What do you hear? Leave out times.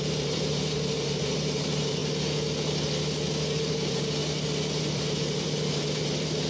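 Mercedes OM447h inline-six diesel engine of a Mercedes O405N city bus, heard from inside the passenger cabin, running at a steady pitch with an even low hum and no gear changes.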